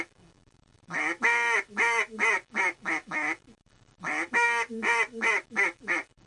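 Duck quacking: one quack, then two runs of six or seven quacks in quick succession.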